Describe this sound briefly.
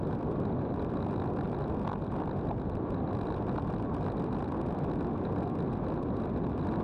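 Steady rush of wind on the camera's microphone, mixed with tyre and road noise, from a road bicycle descending fast.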